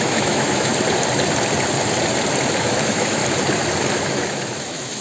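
Shallow rocky stream running swiftly over stones: a steady rush of flowing water, easing slightly near the end.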